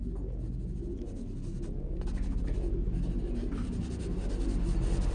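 A pen scribbling on paper, close and loud, growing louder and cutting off suddenly at the end.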